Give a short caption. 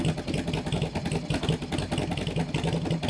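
Harley-Davidson Shovelhead V-twin, just kick-started, running through open exhaust pipes.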